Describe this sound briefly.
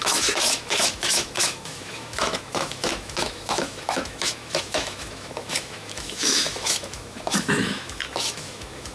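Spoon scraping and clicking against a foil-lined baking pan as dessert is dug out, a rapid run of short sharp scrapes and taps with a few pauses.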